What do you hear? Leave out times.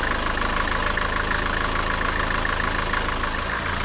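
Nissan TD27 2.7-litre naturally aspirated four-cylinder diesel engine idling steadily, with an even, rapid clatter.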